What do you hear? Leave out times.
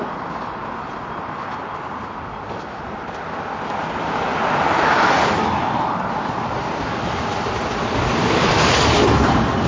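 Street traffic on a wide city road: vehicles passing one at a time.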